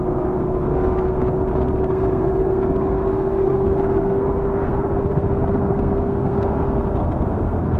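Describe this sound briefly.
Car cabin noise while driving: steady engine and tyre noise.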